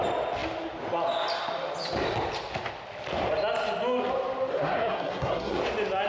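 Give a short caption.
A handball bouncing and thudding several times on a wooden sports-hall floor, echoing in the large hall, with voices talking over it.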